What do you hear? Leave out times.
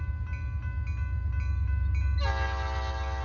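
Diesel freight train approaching over a low rumble.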